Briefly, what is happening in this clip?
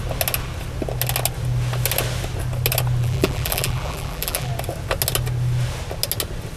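Small bit ratchet wrench clicking as a cover bolt is run down by hand.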